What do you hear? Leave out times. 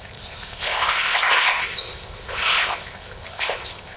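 Water splashing and trickling as a crowd of farmed catfish feed at the surface, taking floating feed pellets.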